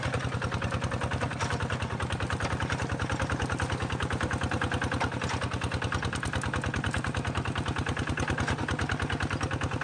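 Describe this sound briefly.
Two-wheel hand tractor's single-cylinder diesel engine running steadily under load as it works through wet paddy mud, with a fast, even beat of firing pulses.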